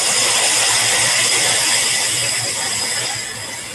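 A faint, slow exhale through one nostril during alternate-nostril breathing (nadi shodhana): a soft airy hiss that swells, then slowly fades away.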